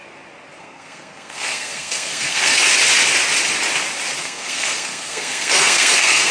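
Paper banknotes rustling as a pile of them is scattered and tossed into the air. It starts about one and a half seconds in, with louder surges near three and six seconds in.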